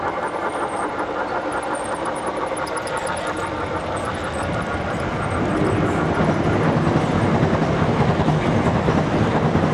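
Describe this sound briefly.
G-scale model freight train running on its garden-railway track behind a model Challenger steam locomotive, a continuous mechanical running sound of wheels on the track and the locomotive's drive.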